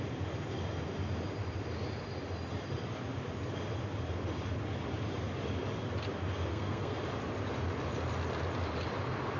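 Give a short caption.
Diesel railcar train running steadily across a railway bridge: a low engine drone with rolling wheel noise, growing slightly louder.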